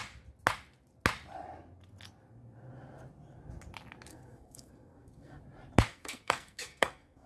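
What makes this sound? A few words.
hammer on rock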